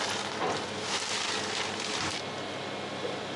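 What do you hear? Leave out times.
Bakery kitchen work sounds: rustling and a few sharp knocks over a steady hum of kitchen equipment.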